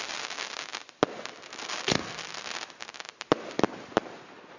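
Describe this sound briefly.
Fireworks display.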